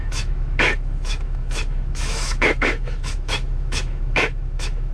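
Beatboxing: a steady beat of short, sharp hissing strokes made with the mouth, about two or three a second, over a low steady hum.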